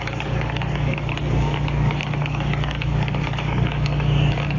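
Aerial fireworks popping and crackling in rapid, overlapping clusters over a steady low rumble.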